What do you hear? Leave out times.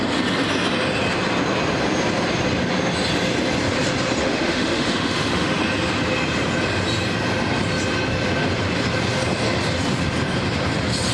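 Double-stack intermodal freight train's well cars rolling past close by: a steady, loud rumble and clatter of steel wheels on the rail, with a thin steady squeal from the wheels riding over it.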